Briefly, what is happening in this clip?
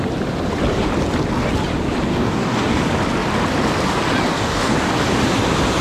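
Shore-break surf washing up the beach: a steady rush of foaming water over sand, with wind rumbling on the microphone.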